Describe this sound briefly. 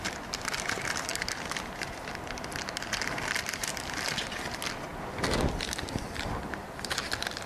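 Small clear plastic bag crinkling and crackling as it is handled and opened by hand.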